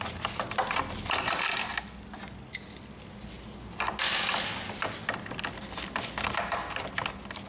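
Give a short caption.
A screwdriver undoing the three screws of an Epson XP-2100 printhead: a run of faint light clicks and taps of metal tool on screw and plastic carriage, with two brief scraping rustles.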